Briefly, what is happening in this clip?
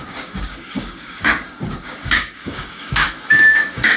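Seal jacks being done on the floor.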